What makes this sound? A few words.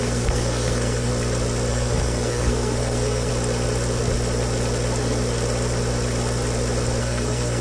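hum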